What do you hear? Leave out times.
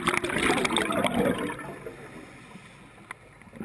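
Scuba diver breathing underwater through a regulator.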